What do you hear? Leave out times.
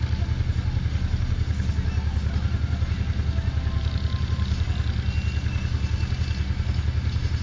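Ducati Paso 750's air-cooled 90° V-twin running at low, steady revs, with wind on the helmet mic.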